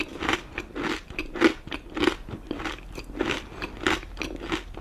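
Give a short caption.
Close-miked crunching and chewing of a crisp cheese cracker made with kakinotane rice crackers, rapid crunchy chews all through.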